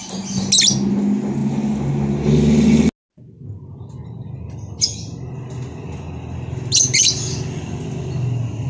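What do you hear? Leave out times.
Lovebirds giving short, shrill chirping calls, about a dozen loud bursts at irregular intervals, sometimes two close together.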